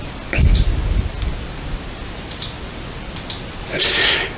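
A few computer mouse button clicks, several in quick pairs, spread over a few seconds, with a short soft hiss about four seconds in.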